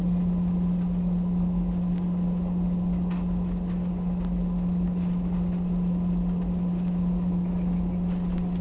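Airbus A320 cabin noise while taxiing: the engines running at low taxi thrust make a steady low hum over a constant rumble, with a few faint clicks.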